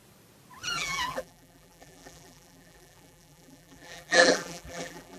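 A cat meowing once, a short wavering call about a second in. A louder brief noisy burst follows about four and a half seconds in.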